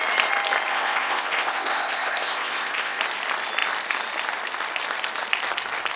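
Crowd applauding a speech with dense, steady clapping that slowly dies down.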